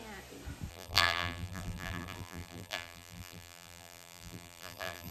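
A French bulldog puppy pushing a hard horn-shaped chew across a tile floor: a run of irregular knocks and scrapes of the chew on the tiles, with a loud short noisy burst about a second in.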